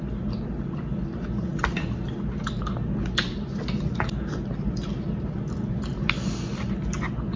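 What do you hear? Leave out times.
Close-up mouth sounds of a person eating seafood boil with their hands: chewing, with scattered wet clicks and crunches.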